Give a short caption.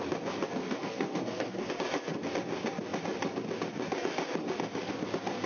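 Bloco afro street drum corps playing together: large surdo-style bass drums and other drums beaten with sticks in a dense, unbroken rhythm. It is loud and close, heard from among the drummers.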